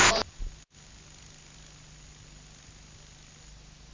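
A loud noisy whoosh from a TV channel's transition sting cuts off abruptly about half a second in. After it only a faint hiss and a low steady hum of the recording's background noise remain.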